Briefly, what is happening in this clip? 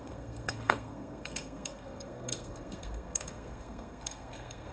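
Irregular light clicks and taps of a small screwdriver and screws as the screws holding a camcorder's power supply board are taken out.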